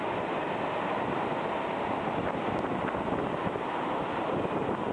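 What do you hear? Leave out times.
Keio 6000 series electric train running through a subway station at speed without stopping: a steady rush of wheel and air noise from the passing cars.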